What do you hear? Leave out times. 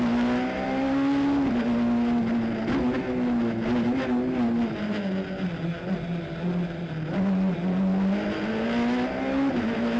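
Peugeot 207 S2000 rally car's naturally aspirated 2.0-litre four-cylinder engine, heard from inside the cockpit at full stage pace. The revs climb and drop over and over through quick gear changes.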